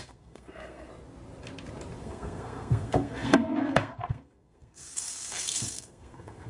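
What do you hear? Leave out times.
Handling sounds of small plastic adhesive cord clips being fitted and a power cord being pressed into them and run along a window frame: rustling, scraping and small clicks.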